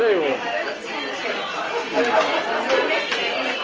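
Indistinct chatter: several voices talking over one another, with no clear words.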